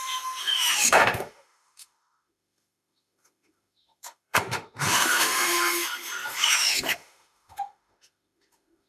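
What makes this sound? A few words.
electric screwdriver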